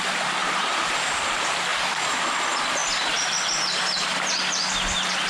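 Steady outdoor background of a flowing creek, with a bird singing a quick series of high, downward-sliding notes starting about two and a half seconds in.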